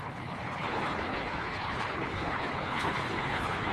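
Steady outdoor rushing noise of wind and distant road traffic, growing a little louder about a second in, with a few faint clicks in the middle.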